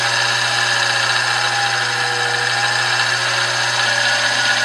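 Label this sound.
milling machine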